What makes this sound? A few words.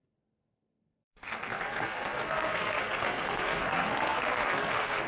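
applause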